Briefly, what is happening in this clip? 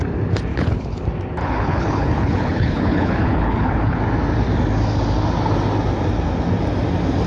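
City street traffic: cars, buses and a trolleybus passing, with steady tyre and engine noise.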